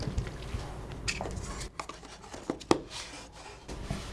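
Light clicks and taps of a small bottle and a paper coffee cup being handled, including the plastic lid pressed onto the cup. There are several separate clicks, the sharpest about three seconds in, followed by a brief soft rustle.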